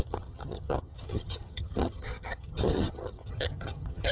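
Close-miked eating sounds: a person slurping strands of saucy food into the mouth and chewing, heard as an irregular run of short slurps and smacks.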